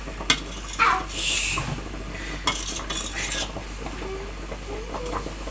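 A metal ladle clinking against a stainless steel soup pot, with a few separate clinks and scrapes scattered over a steady low hum.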